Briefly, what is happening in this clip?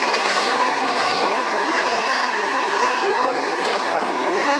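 A freight train of double-stacked intermodal container cars rolling past close by at a steady speed, its wheels clattering continuously over the rails.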